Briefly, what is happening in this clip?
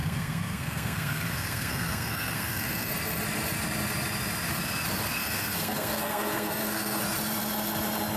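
DeWalt DCS371 18V cordless band saw running steadily, its blade cutting through a 60 mm square steel tube.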